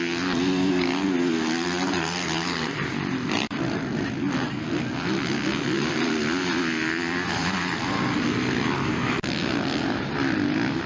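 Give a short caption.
MX1-class motocross bikes riding the dirt track, their engines revving up and down through corners and jumps, with the pitch rising and falling unevenly.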